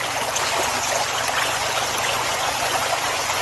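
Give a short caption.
Shallow river water sloshing and rushing as a wide gold pan is swirled through it, with a few short splashes.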